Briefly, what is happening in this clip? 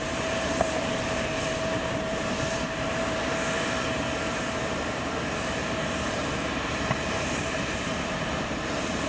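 Jet aircraft noise on an airport apron.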